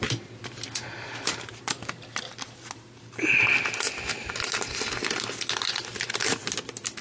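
Foil booster-pack wrapper crinkling and rustling as it is handled and the trading cards are pulled out, with light clicks and snaps. The crackling gets denser about three seconds in and stops shortly before the end.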